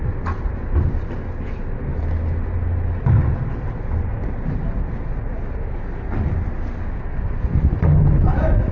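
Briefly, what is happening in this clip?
A rubber ball striking a wall and bouncing on paving.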